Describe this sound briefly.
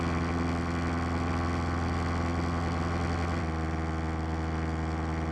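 Steady drone of a light aircraft's engine and propeller in cruise, heard inside the cabin.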